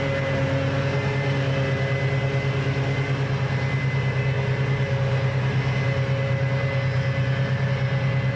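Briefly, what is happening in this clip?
New Holland FR650 self-propelled forage harvester chopping grass: a loud, steady heavy engine drone with a thin high whine above it, with the tractor and silage trailer running alongside.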